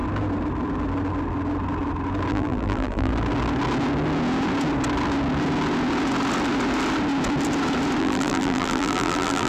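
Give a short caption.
Quad bike engine running while riding along a road, loud, its note shifting up and down with the throttle.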